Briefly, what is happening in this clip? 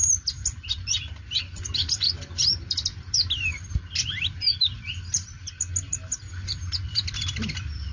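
Male Van Hasselt's sunbird (kolibri ninja, 'konin') singing vigorously: a fast, restless run of high, thin chirps, twitters and sharp ticks, broken by short pauses.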